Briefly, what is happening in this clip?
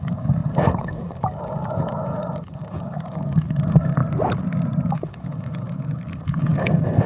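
Muffled underwater noise picked up by a camera submerged in the sea: a constant low rumble of moving water with scattered clicks and knocks.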